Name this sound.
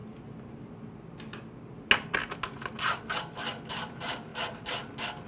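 ratchet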